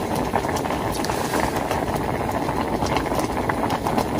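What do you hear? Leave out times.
Liquid boiling steadily in a pot, an even, dense bubbling.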